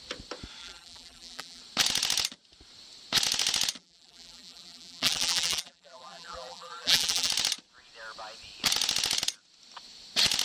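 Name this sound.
airsoft gun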